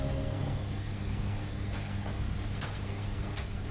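Cabin noise of a Class 317 electric multiple unit train on the move: a steady low rumble, with a few sharp clicks in the second half.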